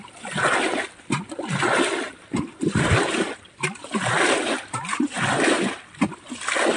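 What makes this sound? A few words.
water splashing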